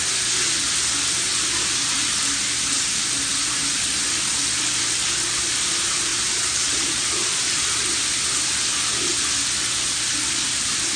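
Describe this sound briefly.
Shower running.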